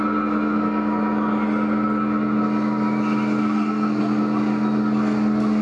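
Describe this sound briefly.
Amplified electric guitar feedback drone: several steady held tones stacked over a strong low tone, slowly swelling a little louder.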